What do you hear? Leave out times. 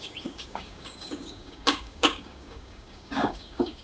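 Small birds chirping in the background, with scattered short light knocks and clicks from things being handled.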